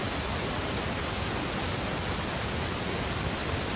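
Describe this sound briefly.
Steady, unchanging hiss of static noise, even from low to high pitch, with no other sound in it.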